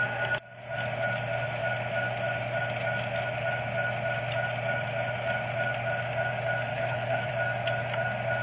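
Model trains running on a layout: a steady motor hum with a thin high whine over the rumble of wheels on track. The sound drops out briefly about half a second in, then goes on.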